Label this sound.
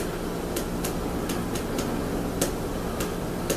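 spice jar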